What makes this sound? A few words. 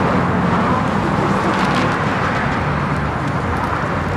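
traffic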